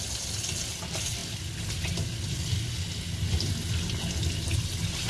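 Kitchen tap running steadily into a stainless steel sink while hands are washed and rinsed under the stream.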